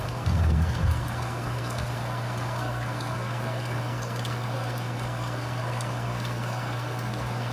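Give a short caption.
AquaClear 30 hang-on-back aquarium filters running: a steady trickle of water falling back into the tank, with a low, even hum.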